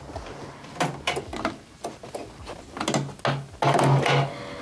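Clicks and knocks of hands handling a Baby Lock embroidery machine while rethreading it with a new thread colour. The taps come irregularly, with the loudest short cluster about four seconds in.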